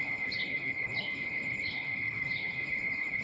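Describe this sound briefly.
A continuous high, fast-pulsing insect trill, typical of crickets.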